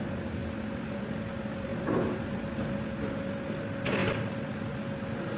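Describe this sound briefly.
Workshop sounds around an engine block being overhauled: scattered metal clinks and knocks as parts are handled, with voices in the background.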